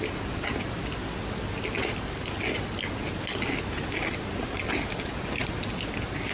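Close-miked eating sounds: wet lip smacks and chewing as sticky food is licked off the fingers, in irregular short clicks, the loudest a little past two and a half seconds in and again near the end.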